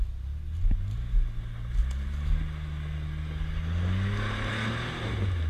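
Jeep Wrangler engine revving up under load as it crawls over rough trail, its pitch climbing for a few seconds and then dropping back, with a few knocks early on.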